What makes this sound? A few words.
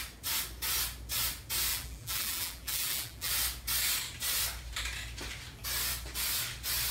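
spray paint can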